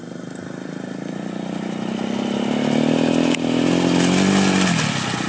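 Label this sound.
ATV engine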